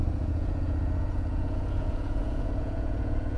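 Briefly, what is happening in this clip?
Honda NC750X parallel-twin motorcycle engine running while riding, with wind and road noise.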